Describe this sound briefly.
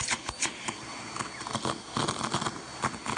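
Vacuum cleaner running steadily through its hose, with a steady hum and a high whine. Squares of tissue paper rustle and crackle as the hose sucks them up off the carpet.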